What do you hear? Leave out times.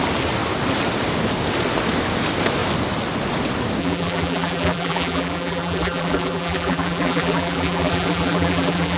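Surf and choppy waves rushing, with wind buffeting the microphone and the low drone of a motorboat's engine running through the chop.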